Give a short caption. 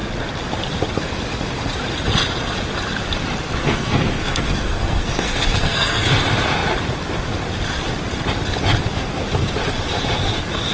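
Sea water lapping and washing against breakwall rocks, with wind on the microphone.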